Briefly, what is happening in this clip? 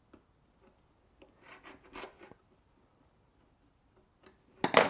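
Screwdriver working the screw out of the toolless chain-adjuster part on a Stihl MS180C guide bar: small metal scrapes and clicks.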